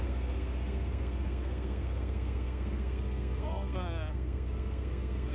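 Farm tractor engine running at a steady speed, heard from inside the cab as the tractor drives across a field: a loud, even low drone.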